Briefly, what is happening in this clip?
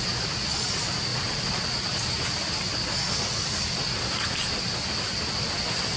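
Steady high-pitched drone of insects calling without a break.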